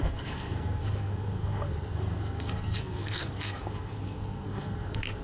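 Hands rustling and handling small scraps of ribbon, with a few light clicks and ticks about two and a half seconds in and again near the end, over a steady low hum.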